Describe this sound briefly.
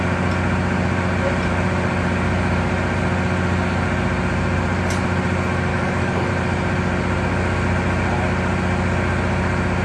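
Caterpillar hydraulic excavator's diesel engine running steadily at an even, low pitch while it holds a suspended concrete panel.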